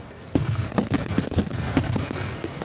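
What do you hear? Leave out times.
Loud fireworks finale barrage: aerial shells bursting one after another.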